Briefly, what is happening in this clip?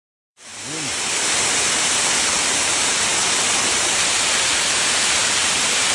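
Waterfall cascading over granite ledges: a steady, even rush of falling water.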